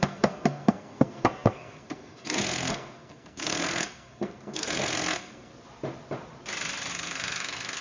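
Pneumatic impact wrench tightening the nuts on the bolts of a wooden cable drum: three short bursts, then one long rattling run of nearly three seconds. Before it comes a quick series of about a dozen sharp knocks on wood, several a second.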